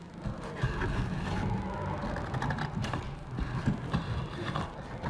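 Scissors cutting along the edge of a large sheet of printed paper, with repeated snips and the stiff paper rustling and crinkling as it is handled.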